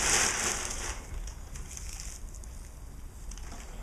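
Crinkling rustle of packaging being handled, loudest in about the first second, then dying down to faint handling rustles.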